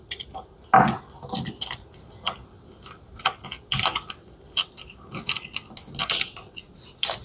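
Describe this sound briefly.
Plastic dolls and small plastic toy accessories handled by gloved hands.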